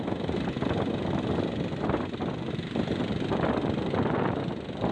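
Small gasoline-engine water pump running steadily, with hose water spraying onto the tractor's tiller; a dense, fluttering rush.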